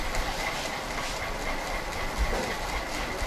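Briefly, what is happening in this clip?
Rustling and rubbing handling noise from hands working a pink sugar-paste petal close to the microphone, uneven and rumbly with small clicks. A faint steady high tone runs underneath.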